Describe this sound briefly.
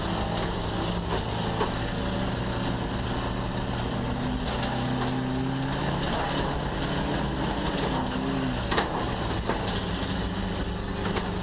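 Stock car engine running under racing load, heard from inside the stripped cabin. It runs loud and continuous, its pitch rising and falling as the driver accelerates, lifts and shifts.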